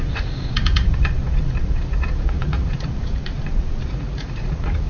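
Scattered light clicks and taps of a hard plastic miniature being handled and pressed against a plastic base, over a steady low hum.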